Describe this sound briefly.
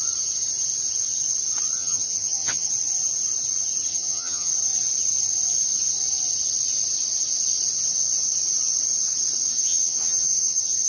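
Steady, high-pitched drone of insects, crickets or cicadas.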